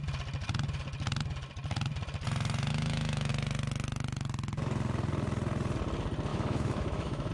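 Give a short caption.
Predator 212 single-cylinder engine on a Coleman CT200U-EX minibike, fitted with a thick head gasket that lowers its compression.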